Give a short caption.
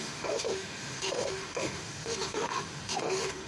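A metal spoon stirs chopped tomatoes and onions frying in hot oil in a metal pot.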